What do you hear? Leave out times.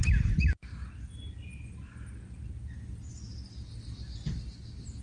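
Songbirds calling.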